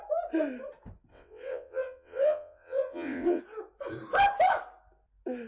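Men laughing hard in quick repeated bursts, dying away briefly a little after four and a half seconds in before a couple more bursts.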